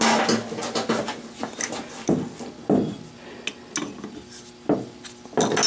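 Steel lathe dog being worked loose and taken off a steel arbor that holds an aluminium V-pulley. Irregular metal clinks and scrapes, with a cluster of louder knocks near the end.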